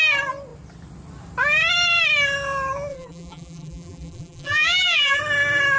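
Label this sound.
cat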